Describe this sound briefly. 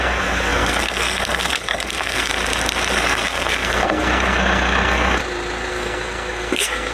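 Diesel engine of a Case backhoe loader running steadily while the backhoe digs a trench in dirt and gravel.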